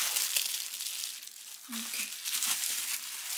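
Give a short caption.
Plastic bubble wrap crinkling and rustling in irregular bursts as a wrapped package is handled and unwrapped. A few brief voice sounds are heard.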